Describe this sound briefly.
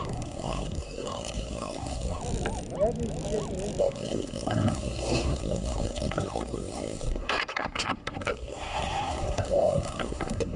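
A flock of seabirds calling, many short honking calls overlapping without a break.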